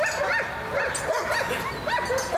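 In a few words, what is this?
dog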